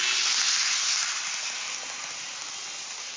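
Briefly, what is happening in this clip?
N-gauge model electric trains running on track: a steady hiss of metal wheels rolling on the rails with small clicks at the rail joints.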